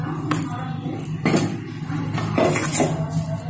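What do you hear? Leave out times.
Metal spoon stirring and beating thin semolina batter in a bowl: scraping, with a few sharp clinks against the bowl.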